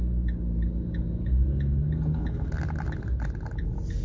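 Car engine running, heard from inside the cabin, its note rising as the car pulls away. Over it the turn-signal indicator ticks steadily, about three ticks a second.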